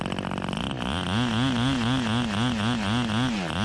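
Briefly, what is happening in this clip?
O.S. Max 35 R/C two-stroke glow engine running on a test stand and driving a 10x6 propeller.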